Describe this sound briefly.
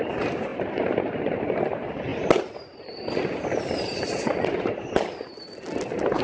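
Many fireworks going off at once.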